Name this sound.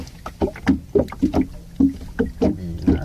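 boat knocks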